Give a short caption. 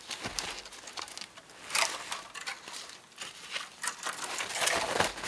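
Dry wood crackling and cracking: a long dead pole and its dry twigs knocking against spruce branches as it is brought down, with boots crunching in snow.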